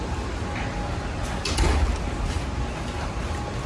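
A single sharp knock about two seconds in, over a steady low background rumble.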